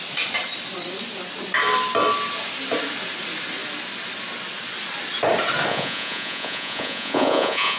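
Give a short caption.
A metal utensil scraping and scooping cooked cauliflower out of a stainless steel frying pan, with several sharp clanks of metal on metal, one ringing briefly. A steady sizzling hiss from the hot pan lies underneath.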